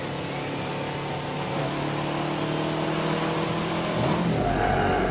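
Harley-Davidson XR-750 motorcycle engine running and building speed, with a rise in pitch about four seconds in as it accelerates toward the jump ramp. It carries gearing the rider feared would leave him slow on takeoff.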